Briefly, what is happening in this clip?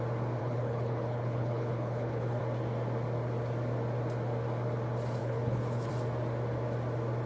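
Steady low mechanical hum of a running motor.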